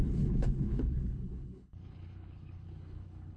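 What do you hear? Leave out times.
A four-wheel drive's engine running steadily at low revs as it crawls a rough dirt track, heard from on board, with a few knocks from the ride.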